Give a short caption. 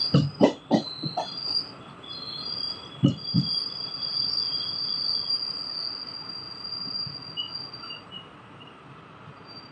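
Indian Railways passenger train rolling slowly into a station, heard from the coach.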